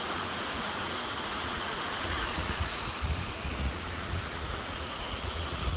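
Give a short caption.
A hundred-foot waterfall with not a lot of water falling onto rocks: a steady rushing noise.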